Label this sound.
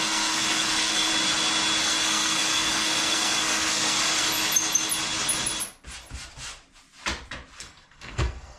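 jigsaw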